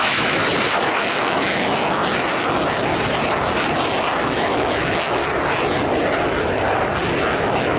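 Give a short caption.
Hellenic Air Force F-4E Phantom II taking off: its two General Electric J79 turbojets at takeoff power give a loud, continuous jet roar.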